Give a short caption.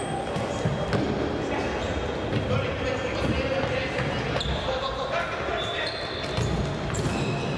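Live futsal play on a wooden court in a large, echoing sports hall: players calling out, the ball thudding off feet and the floor, and short high squeaks from shoes.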